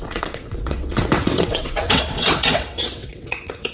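Clattering and clicking of dishware being handled: a stainless steel divided dish and plastic food containers knocked and moved about, in a quick run of small clacks with two louder ones about two and a half seconds in.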